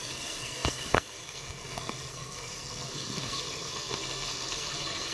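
Chicken curry sizzling and bubbling steadily in a steel-plate-covered kadai over a wood fire, with two sharp clicks a fraction of a second apart just over half a second in. The sound cuts off suddenly at the end.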